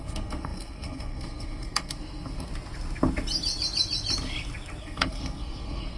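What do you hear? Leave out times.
Light clicks, taps and scrapes of a screwdriver working the terminal screws of a Victron SmartSolar MPPT 100/30 charge controller as a cable is clamped in and tightened.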